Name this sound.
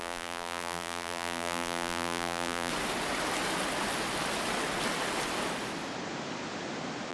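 rushing water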